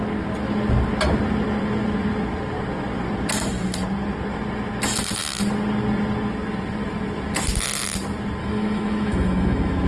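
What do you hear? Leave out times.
MIG welder laying short tack welds on a sheet-steel quarter panel.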